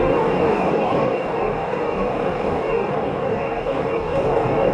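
Pilatus Railway cogwheel railcar running steadily through a rock tunnel. The sound is a loud, even running noise of the rack drive and wheels, closed in by the tunnel walls.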